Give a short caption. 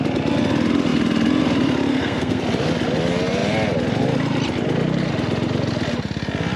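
Dirt bike engine being ridden off-road, its pitch rising and falling over and over as the throttle is opened and shut.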